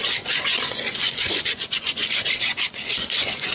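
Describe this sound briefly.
A metal spoon stirring thick icing of icing sugar and water around a shallow metal tin, scraping against the bottom and sides with many quick clicks and rubs.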